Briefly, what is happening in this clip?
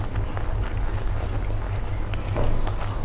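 Close-miked chewing and wet mouth sounds of a person eating rice and curry, with soft smacks and squishes as fingers mix rice on the plate, over a low steady hum.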